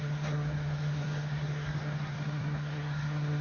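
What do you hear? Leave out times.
Concrete poker vibrator running in fresh slab concrete: a steady machine hum that comes and goes several times as the vibrator works.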